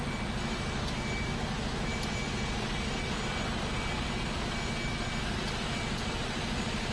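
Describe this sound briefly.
Truck engine running steadily, with a reversing alarm beeping at times.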